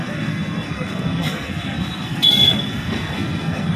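Road traffic running steadily, with a short high-pitched horn beep about two and a half seconds in.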